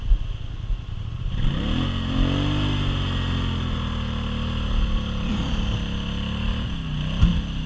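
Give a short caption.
ATV engine revving hard under load as the quad churns through deep mud.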